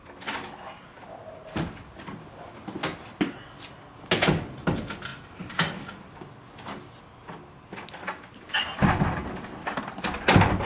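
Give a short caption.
Interior door with a round metal knob being opened and shut.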